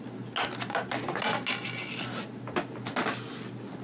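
Handling noise from Blu-ray cases and discs: a series of irregular sharp clicks and knocks, the strongest about half a second and one and a half seconds in, with a few more around three seconds.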